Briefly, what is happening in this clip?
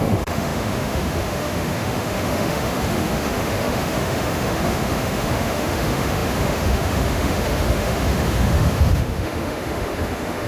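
Rushing water of a small mountain river: a steady noise of flowing water.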